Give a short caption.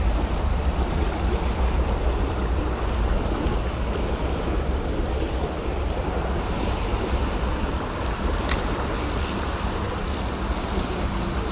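Steady rush of a fast-flowing river running over rocks.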